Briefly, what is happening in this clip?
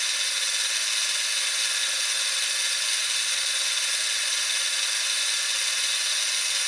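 Wood lathe running, with a hand-held turning tool cutting a spinning wooden spindle: a steady mechanical whine and scraping hiss.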